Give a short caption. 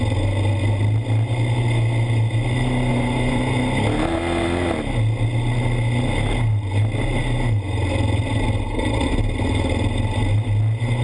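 ATV engine running steadily under load.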